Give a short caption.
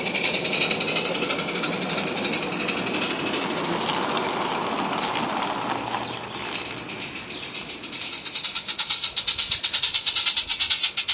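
Small live-steam garden railway locomotive running, its exhaust giving a rapid, even chuff with the rattle of its running gear.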